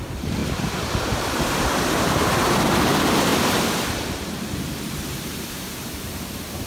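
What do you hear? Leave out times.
Ocean waves breaking and washing up a sandy beach.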